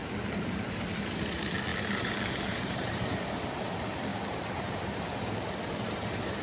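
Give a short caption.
Lionel O gauge toy trains running on metal three-rail track.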